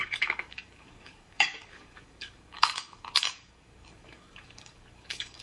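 Dungeness crab leg shells being cracked and snapped apart by hand, a quick cluster of small cracks at the start, then single sharp snaps about one and a half, two and a half and three seconds in, and another near the end.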